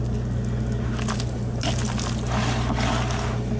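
Wet squishing of mayonnaise-coated bow-tie pasta salad being mixed in a glass bowl, with a few faint light clicks, over a steady low hum.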